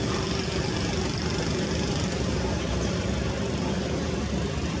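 Steady engine noise of a motor vehicle running close by, slowly fading.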